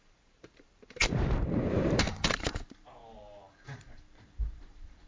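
Nerf Titan foam rocket fired about a second in: a sudden blast of the air launch, then air rushing past the rocket-borne microphone for about a second and a half. The flight ends in several sharp knocks as the rocket strikes and lands.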